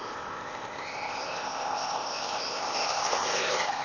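ECX Circuit four-wheel-drive electric RC stadium truck driving over grass toward the listener. Its motor and gears whine, growing louder as it comes closer, and the pitch drops near the end as it slows.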